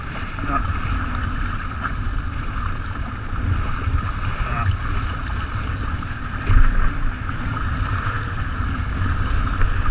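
Wind buffeting the microphone and water rushing along the hull of a 49er skiff under sail, with a louder buffet about six and a half seconds in.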